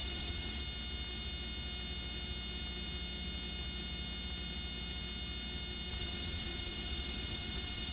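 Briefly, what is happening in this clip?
Steady electrical hum and buzz with a high-pitched whine and hiss, unchanging throughout: line noise of the recording equipment, with no programme sound over it.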